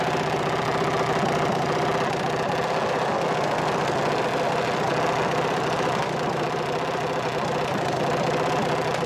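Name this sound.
dragster engine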